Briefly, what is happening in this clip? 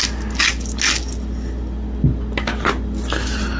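A seasoning shaker shaken over raw chicken breasts.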